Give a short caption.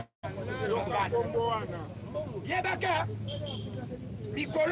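A man's voice speaking to a gathered crowd, with other voices chattering around, in a language the transcript does not catch.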